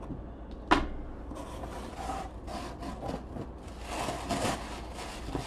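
Cardboard box and crumpled tissue paper being handled: rustling and rubbing as hands dig through the packing, with one sharp knock about half a second in.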